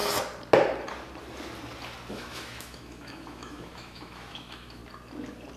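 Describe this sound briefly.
Close-up eating sounds of someone chewing boiled crawfish.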